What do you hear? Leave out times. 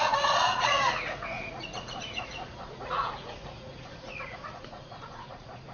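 Chickens in the open.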